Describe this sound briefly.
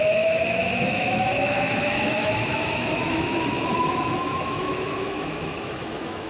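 Odakyu commuter electric train pulling out of the station: its traction motors whine, rising steadily in pitch as it picks up speed.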